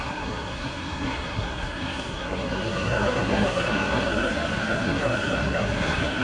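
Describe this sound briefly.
Sofia Metro train heard from inside the car while running between stations: a steady rumble of wheels on the rails under a whine from the motors.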